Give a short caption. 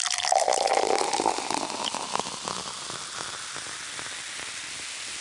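Liquid pouring: a few sharp clicks.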